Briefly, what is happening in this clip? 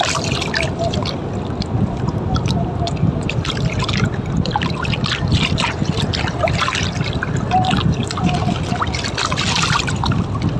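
River water lapping and trickling against the side of a wooden rowboat, with irregular small splashes.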